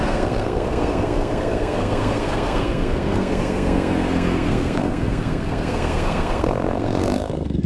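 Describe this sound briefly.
Yamaha Raptor 700 sport ATV's single-cylinder engine being ridden hard on dirt.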